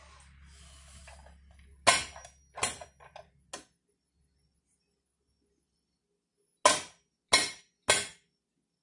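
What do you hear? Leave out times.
Metal parts being handled on a John Deere 3120 compact tractor's rear axle housing.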